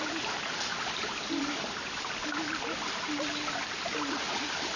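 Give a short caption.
A shallow jungle stream trickling over rocks, with faint splashes from wading feet.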